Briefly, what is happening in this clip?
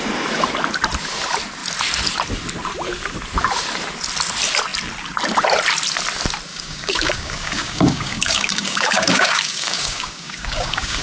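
A wooden canoe being paddled: paddle strokes, drips and water lapping.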